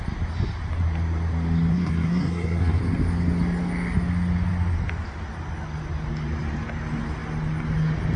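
A car engine idling steadily, a low even hum, with irregular low wind rumble on the microphone.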